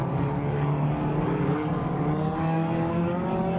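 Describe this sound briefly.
Several hot rod race cars lapping a shale oval together, their engines revving up and falling back in overlapping pitches as they accelerate and lift through the bends.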